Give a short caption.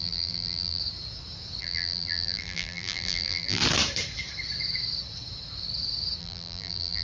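Red junglefowl roosters fighting: three short, loud bursts of wing flapping as the birds leap at each other.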